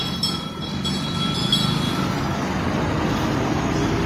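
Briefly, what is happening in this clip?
Street traffic.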